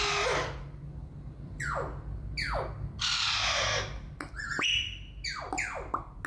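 Alexandrine parakeet squawking: harsh screeches, the longest just after the start and again about three seconds in. Between them come shorter calls that drop in pitch and a few sharp clicks.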